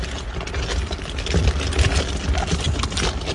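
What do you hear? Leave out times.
Meerkats scrabbling through corrugated plastic duct tunnels.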